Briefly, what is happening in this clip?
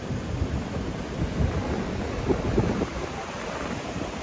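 Wind buffeting the microphone in uneven low gusts, over the steady wash of ocean surf.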